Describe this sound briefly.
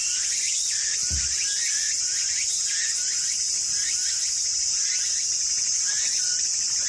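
Insects buzzing outdoors in a steady, high-pitched chorus.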